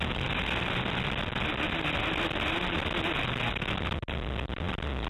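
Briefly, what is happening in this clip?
Motocross bike engine heard from an onboard camera, running hard over a dirt track, mixed with heavy wind noise on the microphone.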